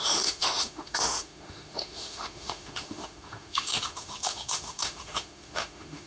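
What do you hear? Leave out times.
A person chewing a mouthful of chicken curry and rice eaten by hand, with wet smacks and scattered sharp clicks.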